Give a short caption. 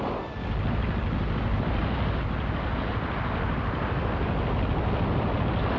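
Wind and the wash of the sea.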